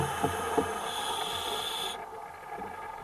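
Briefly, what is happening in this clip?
Scuba diver breathing through a regulator underwater.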